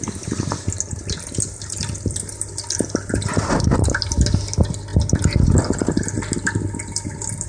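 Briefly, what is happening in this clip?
Cat drinking fountain running: thin streams of water trickling and splashing steadily into the bowl.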